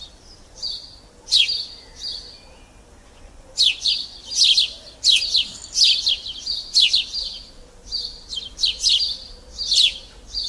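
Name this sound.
frying food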